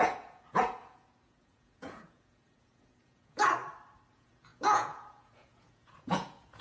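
A dog barking in short, sharp barks, about seven in all. Some come in quick pairs and one is fainter, with short pauses between them.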